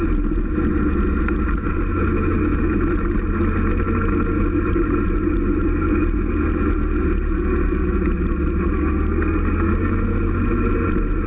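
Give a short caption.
Motorcycle engine running steadily at road speed, heard from a camera mounted on the bike.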